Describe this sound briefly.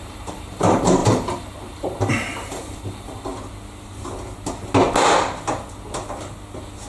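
Irregular knocks, clicks and clunks as the door and door seal of a Bush front-loading washing machine are handled.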